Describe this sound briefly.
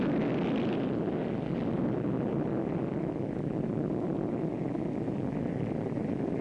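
Jet fighter roar, the Hawker Hunter in a high-speed pass.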